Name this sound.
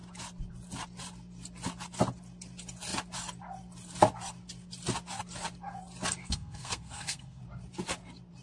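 stirring and knife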